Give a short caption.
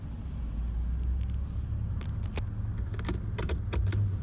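Cabin of a 2000 Toyota 4Runner with its 3.4 V6 running as the truck rolls slowly, a steady low rumble. Scattered clicks and knocks sound over it.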